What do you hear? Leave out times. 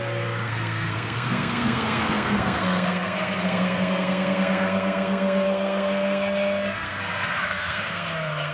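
Several cars driving through a race-track bend one after another at speed. Their engine notes rise, fall and change pitch as each accelerates, shifts and passes, over tyre and road noise.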